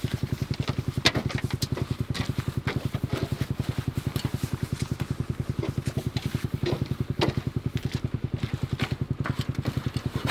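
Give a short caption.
A vehicle engine idling close by, a steady low pulsing throughout, with scattered clicks and knocks over it.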